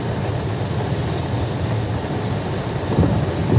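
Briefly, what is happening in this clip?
Steady rain on a car's roof and windscreen, heard from inside the cabin.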